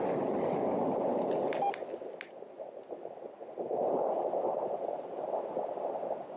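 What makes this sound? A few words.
wind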